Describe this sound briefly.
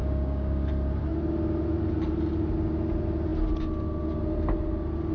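Hydraulic excavator's diesel engine running steadily, heard from inside the cab.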